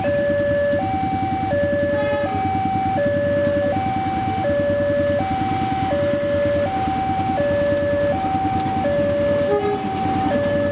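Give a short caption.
Railway level-crossing alarm ringing a two-tone ding-dong.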